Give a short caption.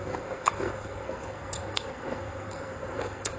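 A person biting and chewing crisp raw sour fruit.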